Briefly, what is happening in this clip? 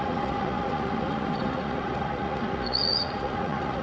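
Manual metal lathe running steadily with its motor and gear whine.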